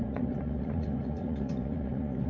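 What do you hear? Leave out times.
Lynx point Siamese cat eating wet chicken pâté from a dish: wet licking, smacking and chewing, heard as many small clicks. A steady low hum runs underneath.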